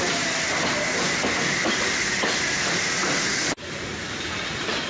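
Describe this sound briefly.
Steam locomotive hissing loudly and steadily, steam venting around its driving wheels and cylinders.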